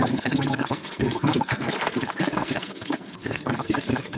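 Thin printed Depron foam sheet and kit parts being handled: irregular crackling, tapping and scraping as the pieces are moved on a cutting mat.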